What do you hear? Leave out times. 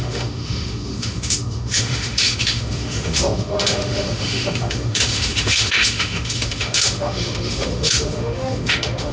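Butcher's knife working through a hanging leg of veal: scattered clicks, scrapes and knocks as the meat is cut and pulled from the bone.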